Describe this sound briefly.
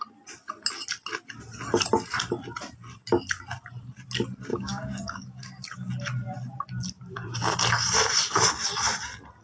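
A man eating fried instant noodles: close-up chewing and mouth sounds, with a metal fork clicking and scraping on a glass plate.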